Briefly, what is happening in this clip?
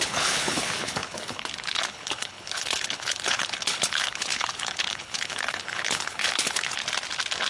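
Crinkling and rustling of something crinkly being handled, with many scattered sharp clicks and snaps.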